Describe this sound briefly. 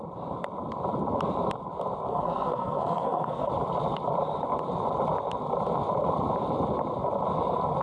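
Steady wind rush on the microphone of a cyclocross bike being ridden at race pace, with many sharp clicks and rattles from the bike jolting over rough ground.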